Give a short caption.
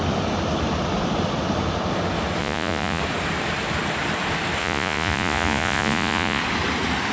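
Mountain stream rushing over boulders in small cascades.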